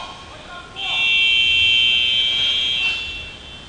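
Arena scoreboard buzzer sounding once: a steady, high-pitched tone that starts suddenly about a second in and stops after about two seconds.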